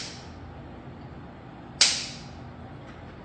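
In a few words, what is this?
e-bike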